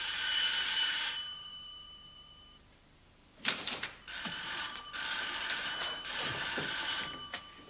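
Electric doorbell ringing twice: a short ring that dies away, then a longer ring of about four seconds.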